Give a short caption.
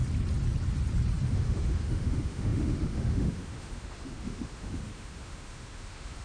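Steady rain falling, with low rolls of thunder.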